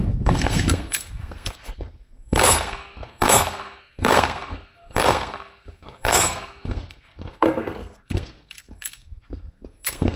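A string of gunshots, most about a second apart with a pause before a last one near the end, each followed by a short echo. They come from other shooters on the range, not the shooter on camera, who is walking and not firing.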